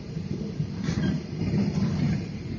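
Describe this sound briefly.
Airliner cabin noise on the ground before takeoff: a low, uneven rumble of the jet engines and the landing gear rolling over the pavement.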